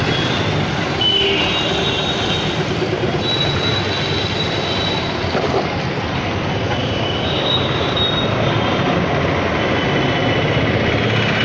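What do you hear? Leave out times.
Steady background road traffic noise from passing vehicles.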